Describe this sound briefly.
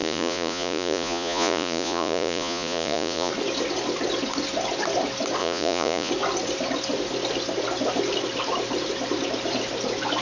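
Aquarium air-bubble curtain bubbling in a 55-gallon freshwater tank: a steady, busy fizzing and trickling of water, over a constant low hum.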